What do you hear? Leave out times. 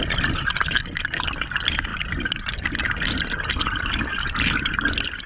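Underwater sound from a spearfisherman's camera: a low steady hiss.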